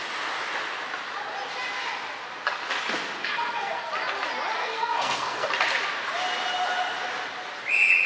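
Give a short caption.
Ice hockey rink game din: voices calling out and scattered knocks of sticks and puck against the boards.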